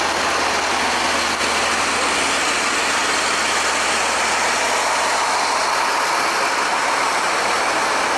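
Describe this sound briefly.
City transit buses idling at the curb, a steady engine rumble under dense street noise, with people talking around them.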